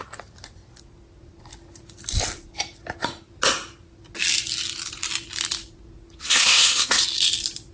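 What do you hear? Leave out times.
Small plastic cosmetic cases handled close to the microphone: clicks, snaps and scraping rustles in about six short bursts with quiet gaps between.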